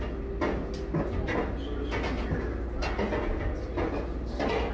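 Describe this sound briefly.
Irregular knocks and clatter of kitchen cookware being handled: a roasting pan and metal strainer at the sink while turkey drippings are strained off.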